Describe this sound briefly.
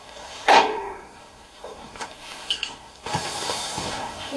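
Steel workshop parts being handled.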